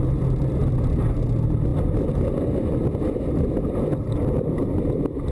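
Car engine and dense tyre rumble heard from inside the cabin as the car slides on a snow-covered road. The engine's steady note fades about two seconds in, leaving the low rumble with a few faint knocks.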